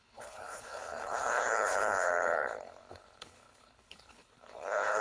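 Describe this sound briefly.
Two farts with a wavering, buzzy pitch.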